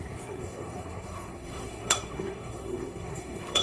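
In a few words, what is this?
spoon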